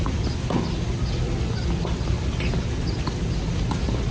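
Tennis ball struck by rackets during a doubles rally: four sharp pops, the first and loudest under a second in, the others about a second or so apart.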